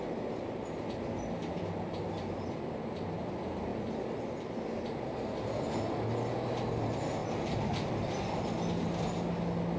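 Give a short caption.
Mercedes-Benz Citaro C2 city bus running: a steady engine and drivetrain drone whose low tones shift in pitch a few times as it changes speed.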